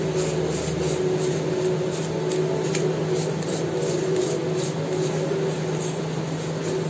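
Paintbrush bristles rubbing over the raised relief of a cast frame in short repeated dry-brush strokes, a soft scratchy sound, with very little metallic paint on the brush. A steady low hum runs underneath.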